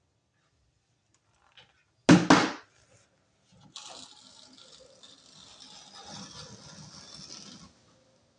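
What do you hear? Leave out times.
Notched trowel scraping tile adhesive across a wall in several soft strokes.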